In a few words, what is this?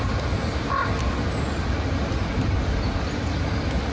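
bird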